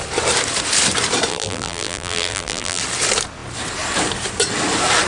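Crinkling, rustling handling noise with many quick small clicks and knocks, from a titanium cook set being unpacked and handled on a camp table.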